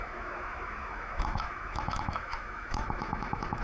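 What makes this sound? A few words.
computer mouse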